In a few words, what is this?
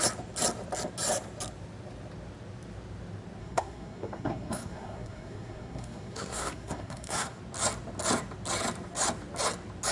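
ratchet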